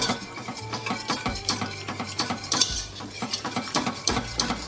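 Wire whisk scraping and clinking rapidly against a stainless steel saucepan, beating milk into a butter and flour roux to make a bechamel sauce.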